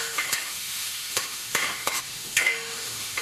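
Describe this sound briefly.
Chopped garlic frying in oil in a wok, with a metal spatula scraping and tapping.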